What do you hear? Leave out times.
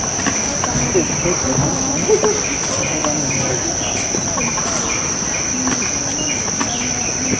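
Insects singing: one steady, high, unbroken drone.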